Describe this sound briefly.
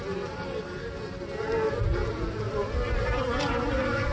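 Honey bees buzzing at a hive entrance: a faint, wavering hum of many bees flying in and out.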